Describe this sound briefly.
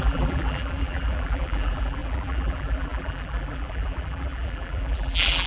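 A lone Union Pacific GE AC45CCTE diesel locomotive running light, with its engine and wheels rumbling.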